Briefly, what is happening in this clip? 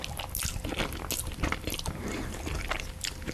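Close-miked eating: crunchy bites of fried horse mackerel fillet and chewing of green spaghetti, with irregular sharp crunches and mouth clicks throughout.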